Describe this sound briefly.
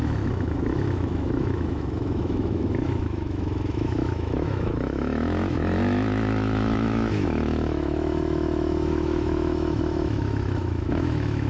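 Dirt bike engine revving up and down as it is ridden, its pitch climbing and dropping again and again with the throttle.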